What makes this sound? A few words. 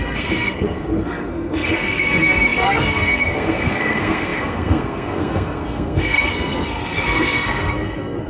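train wheels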